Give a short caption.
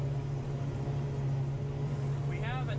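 John Deere 5830 self-propelled forage harvester running steadily under load while chopping standing corn for silage, heard from inside its cab as a constant low machine hum.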